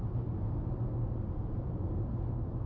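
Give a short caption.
Steady road and tyre noise with a low rumble inside the cabin of a 2021 Toyota RAV4 XLE Premium cruising at highway speed.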